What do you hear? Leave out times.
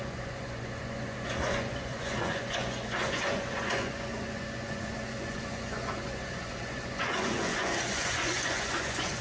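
New Holland hydraulic excavator demolishing a concrete building. Its diesel engine runs steadily under four bursts of crunching and clattering as concrete and rubble break and fall.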